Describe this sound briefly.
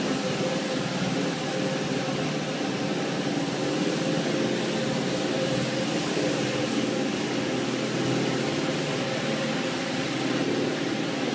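BRS 320 automatic carpet washing machine running: its brush motors and gearboxes hum steadily, with a few steady tones, while the rotating brushes scrub the wet, foamy carpet.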